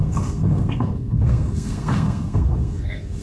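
Hands and trainers knocking and shuffling on a wooden hall floor, about two soft thuds a second, as a man crab-walks sideways on all fours and then gets to his feet.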